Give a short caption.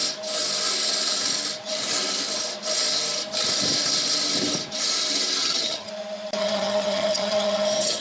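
Hand-held turning chisel cutting a spinning segmented wood-scrap vase on a wood lathe.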